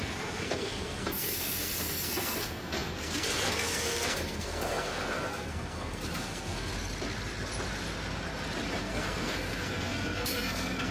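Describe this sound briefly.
Freight train rolling past, its wheels clacking over the rail joints above a steady low diesel rumble.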